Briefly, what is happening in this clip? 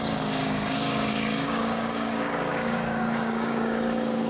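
Pulling truck's engine running hard at high, steady revs under load during its pull.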